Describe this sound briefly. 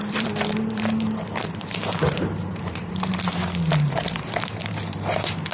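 Scissors cutting into a sealed plastic mailer bag, with irregular sharp snips and the thin plastic crinkling as it is handled.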